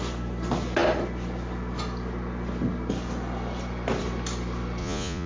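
A few scattered clinks and knocks of a metal ladle and dishes being handled, the sharpest about half a second in, over a steady low hum.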